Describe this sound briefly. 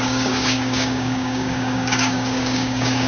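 Scattered small clicks, taps and scratching of fingers handling the plastic switches and parts of an opened cassette deck mechanism, over a steady low electrical hum.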